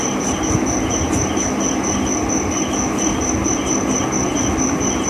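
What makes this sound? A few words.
chirping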